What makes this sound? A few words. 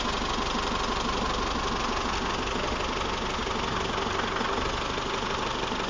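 diesel engine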